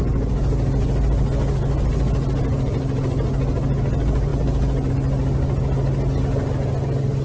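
Steady, loud drone of a helicopter's engine and rotor with rushing wind, heard from on board as it flies low beside a speeding motor yacht.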